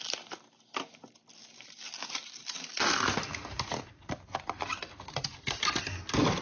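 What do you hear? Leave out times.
SSD retail packaging being opened and handled.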